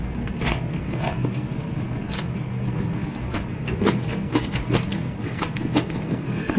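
A man chewing crunchy leafy greens: faint, irregular crunches and small clicks, over a low steady hum.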